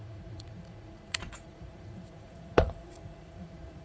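A plastic soda bottle handled and set down after a drink: a sharp click about a third of the way in, then a louder knock near three seconds.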